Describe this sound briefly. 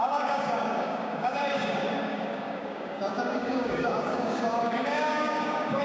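Several men's voices shouting and calling out over one another, with long held calls, echoing in a large sports hall: spectators and coaches yelling during a karate bout.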